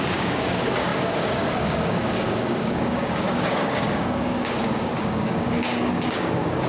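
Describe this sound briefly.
Hammer striking a cold chisel into galvanized steel sheet.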